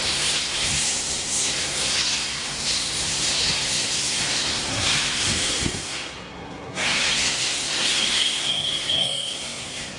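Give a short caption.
Large shop drum fan blowing, a loud steady rush of air with a faint motor hum.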